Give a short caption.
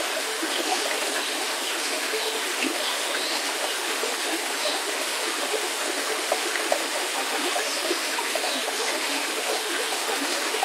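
Running water trickling steadily, with many small splashes and droplets throughout, like a small garden waterfall spilling into a pond.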